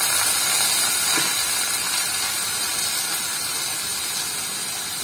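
Shredded bottle gourd sizzling in hot mustard oil in a steel karahi: a steady hiss that eases slightly, then picks up again near the end as the gourd is stirred.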